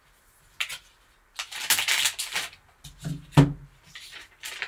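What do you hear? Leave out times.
Foil wrapper of a trading-card pack crinkling in short bursts as it is handled and the cards are pulled out.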